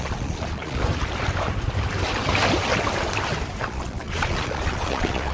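Water rushing and splashing along the hull of a sailboat under way, with wind buffeting the microphone.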